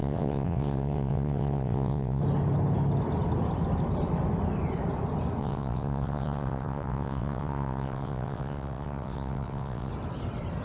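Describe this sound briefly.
Outdoor ambience: small birds chirping and calling.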